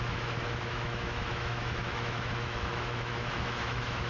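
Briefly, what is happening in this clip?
Drone propellers whirring at a steady, unchanging pitch, with a low hum and a few fainter higher tones, under a constant rush of wind.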